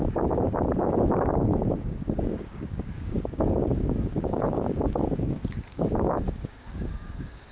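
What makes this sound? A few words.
wind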